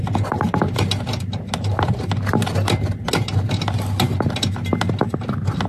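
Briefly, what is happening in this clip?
A 14 mm spanner working the bottom bolt of a rear engine mount loose: scattered, irregular metal clicks and taps.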